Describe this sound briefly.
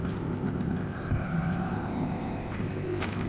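Mahindra Bolero Maxx Truck pickup's diesel engine pulling the truck across soft ploughed field soil.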